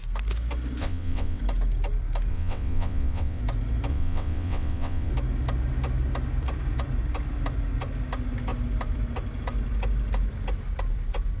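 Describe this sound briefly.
Car engine running, heard from inside the cabin.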